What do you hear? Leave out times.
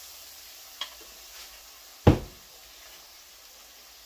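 Saltfish fritter batter spooned into hot oil: the oil sizzles.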